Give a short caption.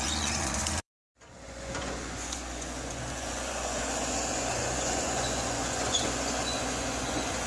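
Small CAT excavator's diesel engine running steadily under working load, with the rattle and scrape of its bucket pushing over tree trunks and branches and working soil.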